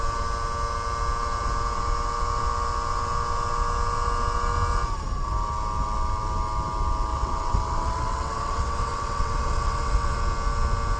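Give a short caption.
Tuned 50cc two-stroke moped engine (Eurocilindro 50cc cylinder, Dellorto 13/13 carburettor, Leovince handmade exhaust) running at high revs under way.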